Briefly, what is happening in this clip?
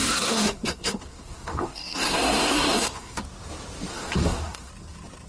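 Handling noise from a homemade angle-grinder stand, a welded metal frame with a chipboard top, as it is turned over and moved on a wooden workbench: scattered knocks and clicks.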